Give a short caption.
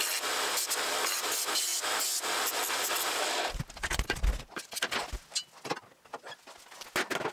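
Small bench belt sander running with a piece of wood pressed against its narrow belt: the motor hum rises as it spins up, and steady sanding noise follows.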